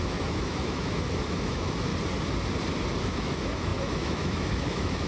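Water rushing over a small brick drop in an irrigation canal: a loud, steady, even noise with no breaks.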